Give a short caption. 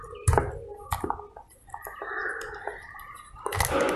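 A few faint plastic clicks.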